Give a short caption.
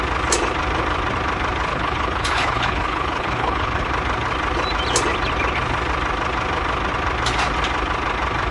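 Steady engine idling drone with a faint steady whine, and several short sharp clicks as small plastic toy parts are set down and handled.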